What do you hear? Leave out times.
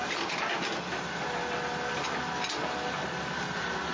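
Hitachi EX120 hydraulic excavator's diesel engine running under load with a steady hydraulic whine that shifts in pitch as the boom and bucket work.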